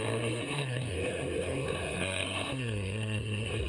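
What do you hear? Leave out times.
Motorcycle engine pulling through the gears.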